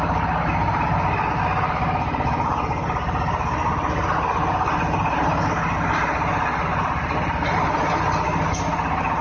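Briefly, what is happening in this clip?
Coconut husk decorticator running, driven by a small engine, its rotor shredding coconut husks into fibre: a steady engine hum under a continuous rushing, grinding noise.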